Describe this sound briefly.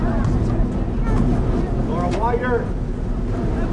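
Several short calls from distant voices across an open field, heard over a steady low outdoor background rumble.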